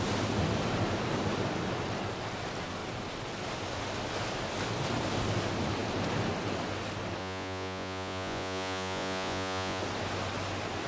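Helicopter rotor and turbine noise as it descends and hovers low to land: a steady rushing wash with a low steady hum underneath.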